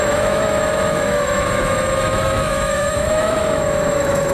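Electric motors and propellers of an FPV quadcopter heard from its onboard camera: a steady buzzing whine whose pitch wavers slightly with the throttle, over a rushing noise of air.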